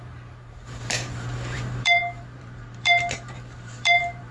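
A clear plastic ruler being handled on a sheet of drawing paper: a short sliding scrape about half a second in, then four sharp taps, each with a brief ringing tone, as the ruler is set down and lined up on the page.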